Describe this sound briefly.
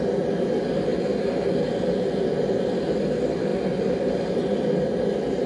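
Forge running with a steady, unbroken rushing noise while a knife blade heats inside it, waiting for the steel's tip and heel to reach non-magnetic temperature before the oil quench.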